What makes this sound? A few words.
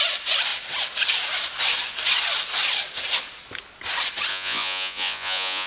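tyre scrubbing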